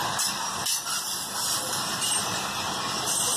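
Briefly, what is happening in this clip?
Loaded grain hopper cars of a freight train rolling past on metre-gauge track: the steady rumble and hiss of steel wheels on rail.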